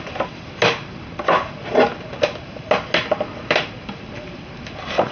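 Plastic Blu-ray case being handled: a string of irregular sharp clicks and taps, about two a second, thinning out near the end.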